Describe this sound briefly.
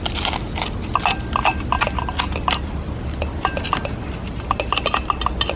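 Crisp toasted rye bread crackling and crunching under fingers as a hot sandwich is pressed down on a metal camp plate.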